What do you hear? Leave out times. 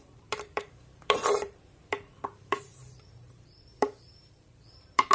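Kitchen knife knocking and scraping on a bamboo cutting board while sweeping chopped spring onions and shallots into a bowl: a dozen or so separate sharp knocks.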